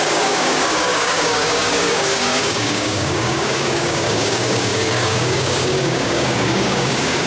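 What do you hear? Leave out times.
A pack of dirt late model race cars racing together, their V8 engines loud and overlapping, the pitch rising and falling as they accelerate and lift through the turns.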